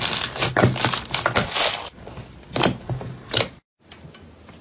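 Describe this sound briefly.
Slime being pressed, kneaded and poked by hand, giving crisp clicks and pops.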